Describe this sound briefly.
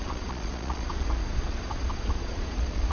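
Low wind rumble on the microphone, with faint, irregular short ticks scattered through it.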